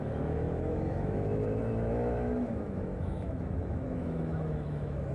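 Motorcycle engine accelerating: its pitch rises for about three seconds, drops about halfway through, then holds steadier as the ride goes on.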